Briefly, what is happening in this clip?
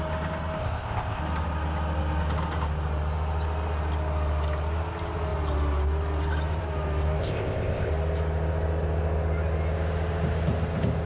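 Heavy diesel earthmoving machine working, its engine running steadily with a low drone and a slight shift in pitch now and then, and high-pitched squealing that comes and goes.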